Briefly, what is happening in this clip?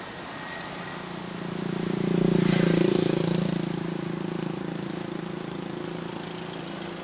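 Road traffic: motor vehicles passing by one after another. The loudest pass.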